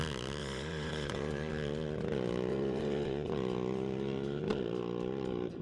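Two sport quad ATVs launching from a standing start at full throttle and accelerating hard. The engine note climbs and drops back at each upshift, about four times, then fades as they pull away.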